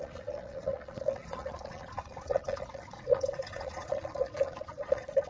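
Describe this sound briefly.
Water running from a drinking water dispenser's tap into a plastic bottle, a thin stream trickling steadily as the bottle fills.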